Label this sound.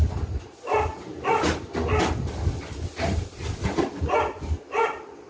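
dog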